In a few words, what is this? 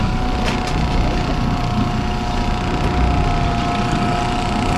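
boat motor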